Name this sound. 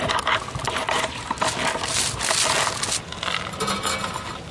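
chain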